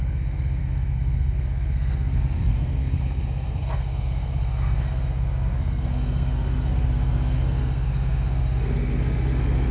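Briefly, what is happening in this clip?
Vehicle engine idling, a steady low drone.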